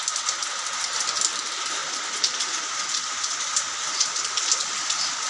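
Steady rain falling on a sheet roof overhead: a dense hiss of rain with many small drop ticks.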